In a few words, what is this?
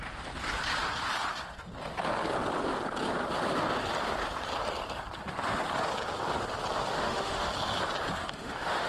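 skis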